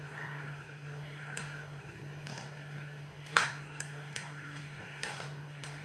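Kittens eating: scattered small clicks over a steady low hum, with one sharp, ringing click about three and a half seconds in.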